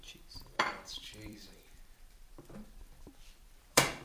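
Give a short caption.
A kitchen knife cutting and clinking against a ceramic plate, with sharp knocks now and then, under indistinct talk.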